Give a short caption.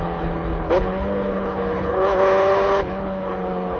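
Sport motorcycle engines heard from the rider's seat under hard acceleration: the revs climb, drop sharply at each of several quick upshifts and climb again.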